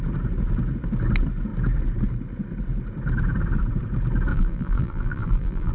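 Grumman AA-5A Cheetah's four-cylinder Lycoming engine idling during the landing rollout, with the plane rolling along the runway, heard from inside the cabin. A single sharp click comes about a second in.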